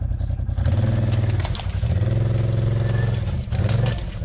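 ATV (quad bike) engine revving in three surges of throttle under heavy load as it climbs a steep muddy bank, with scattered knocks and cracks.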